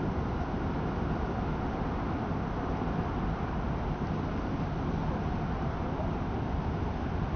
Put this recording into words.
strong wind over the city. a pile of papers flapping their pages and a plastic container moving in the wind.